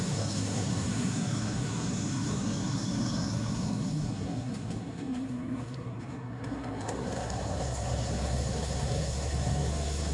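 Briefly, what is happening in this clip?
Mack R-model truck's diesel engine pulling steadily down the road, heard from inside the cab.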